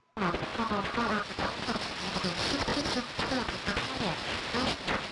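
Shortwave AM broadcast speech heard through an SDR receiver on scan, with hiss and static over the voice. After a brief near-silent gap with a faint steady tone, the station comes in abruptly under half a second in, holds for about five seconds, and cuts off suddenly near the end as the scanner moves on.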